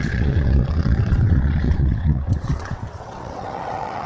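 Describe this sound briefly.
Expressway traffic passing below: a steady hiss of tyres and engines, with single vehicles swelling past now and then.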